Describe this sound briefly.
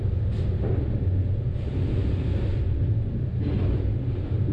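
Steady low rumble of sawmill resaw machinery and conveyors, heard from inside the operator's booth, with a few short knocks.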